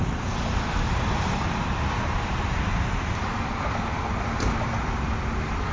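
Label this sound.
wind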